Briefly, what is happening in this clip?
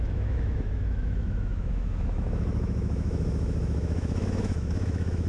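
Honda Africa Twin adventure motorcycle's engine running steadily while riding along a gravel road, heard from a camera on the rider.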